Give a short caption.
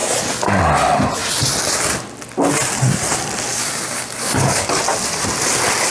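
Plastic wrap rustling and crinkling against a styrofoam packing insert as a boxed computer monitor is handled and lifted from its foam.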